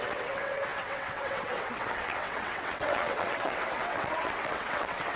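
A seated audience applauding, many hands clapping at a steady level.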